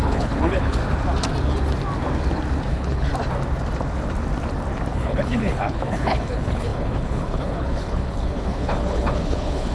Gosselies, Rue Clément Ader, company race
People running near the airport.
Charleroi, Belgium, 21 October 2011, ~14:00